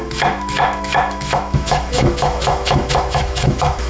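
Chef's knife chopping garlic cloves on a wooden cutting board: a quick run of sharp knife strikes, about four a second, stopping near the end.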